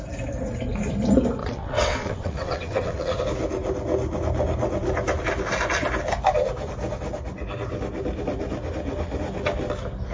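Teeth being brushed with a manual toothbrush: a continuous, rapid scrubbing of bristles back and forth.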